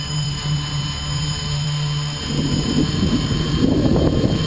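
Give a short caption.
Tricopter's three electric motors and propellers running in flight, heard from the onboard camera.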